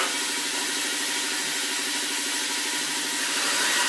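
Homemade bandsaw running steadily, with one sharp knock just after the start. Near the end the noise grows louder as a board is fed into the blade and the cut begins.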